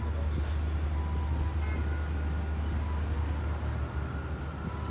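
Steady, loud, deep rumble of outdoor background noise.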